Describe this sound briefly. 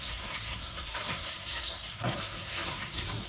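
Kitchen tap running steadily into a stainless steel sink as vegetables are rinsed under the stream. Several short knocks and bumps against the sink stand out.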